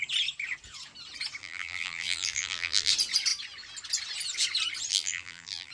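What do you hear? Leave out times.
A flock of lovebirds chattering: a dense, unbroken stream of high-pitched chirps and squawks.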